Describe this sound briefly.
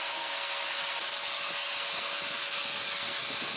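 Steady cabin noise of an Aquila AT01 light aircraft in flight: its engine and propeller running with rushing airflow.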